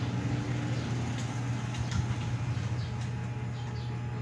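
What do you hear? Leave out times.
Steady low hum under road traffic noise.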